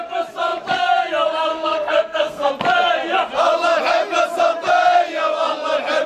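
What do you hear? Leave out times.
A crowd of men chanting and calling out together in a continuous, loud group chant, with short sharp sounds scattered through it.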